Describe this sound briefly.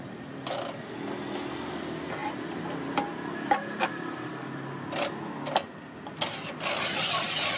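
Ice-shaving machine shaving a block of ice into a bowl.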